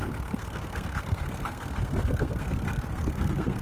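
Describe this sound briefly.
Bicycle rolling along a paved path: a steady low rumble of tyres on the pavement, with many light clicks and rattles.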